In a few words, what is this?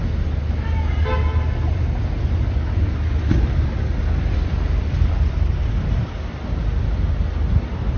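traffic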